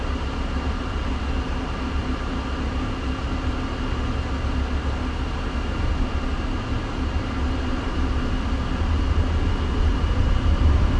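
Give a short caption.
Cabin noise inside a Waymo Jaguar I-PACE electric SUV on the move.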